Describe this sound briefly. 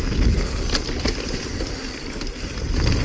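Mountain bike descending a rough, stony trail: tyres rumbling over rock, the bike rattling.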